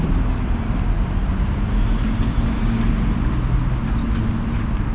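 Steady rumble of road traffic, with a faint engine note coming in about one and a half seconds in.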